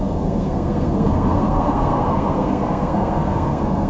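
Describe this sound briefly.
Steady low rumble of a lorry cab on the move: the HGV's diesel engine and its tyres on a wet road.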